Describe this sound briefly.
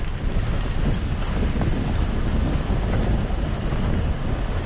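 Wind buffeting the microphone over the low rumble of a 2020 Toyota 4Runner TRD Off Road driving slowly down a dirt trail.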